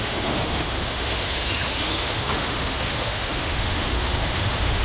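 Steady rushing background noise, like running water, with a few faint clicks and brief thin tones.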